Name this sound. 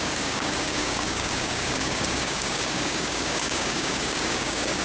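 footsteps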